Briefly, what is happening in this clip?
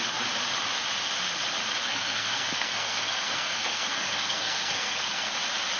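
Steady, unbroken hiss of rushing water from a mountain stream and waterfall.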